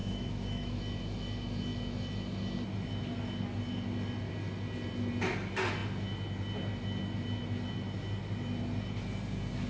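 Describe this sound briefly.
Steady electrical hum of kitchen appliances.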